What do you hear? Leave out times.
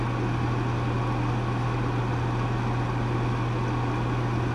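Air conditioner running steadily: a deep constant hum under an even rush of air, unchanging throughout.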